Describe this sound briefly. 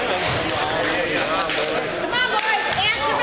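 Basketball being dribbled on a hardwood gym floor during a game, with repeated bounces and players' footsteps, mixed with voices calling out in the large echoing gym.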